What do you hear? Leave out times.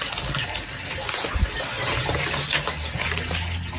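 Old paper letters rustling and crinkling as they are lifted and leafed through by hand, with many light taps and clicks.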